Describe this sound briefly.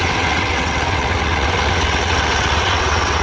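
A log sawmill running: a steady, continuous machine drone from the saw and its drive, with a strong low hum and no break or change in pace.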